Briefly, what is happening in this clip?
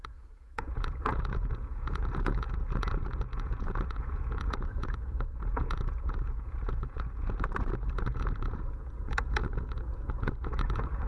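Ride noise from a camera on a mountain bike on a dirt forest trail: wind buffeting the microphone, tyres rolling on dirt, and constant rattling and clicking from the bike and its mount.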